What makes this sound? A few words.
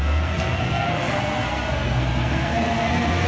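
electric train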